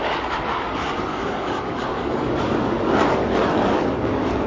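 Steady jet engine noise from a CF-18 Hornet fighter in flight, swelling slightly about three seconds in.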